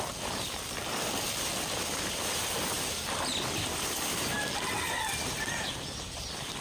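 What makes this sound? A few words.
tarpaulin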